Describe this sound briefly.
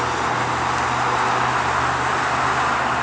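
Steady roar of jet engines from airliners taxiing.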